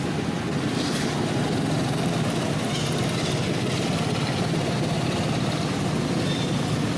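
Steady low hum of a distant engine, with a few faint soft rustles.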